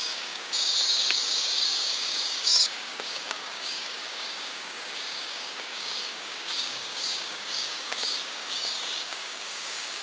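Steady rushing of a valley stream, with a high-pitched insect buzz that holds for about two seconds near the start, then returns in short repeated pulses; a few faint clicks.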